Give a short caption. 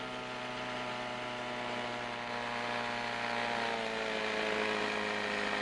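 A small motorboat's engine running steadily and growing louder as the boat comes closer.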